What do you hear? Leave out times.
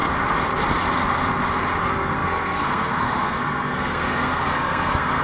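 Vehicle engine running steadily on the road, with road noise.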